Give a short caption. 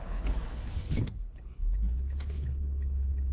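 A car running with a steady low rumble.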